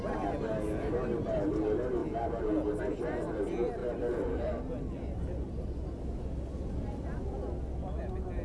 albenga, free public beach at the seaside
traffic at the seaside promenade passing the public beach area, megaphone announcement of plant and melone sellers in a lorry driving up and down the promenade
soundmap international: social ambiences/ listen to the people in & outdoor topographic field recordings